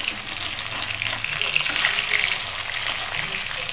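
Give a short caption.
Pabda fish sizzling steadily in hot oil in a kadai on a low flame, with a metal spatula scraping against the pan now and then as it is worked under the fish to turn them.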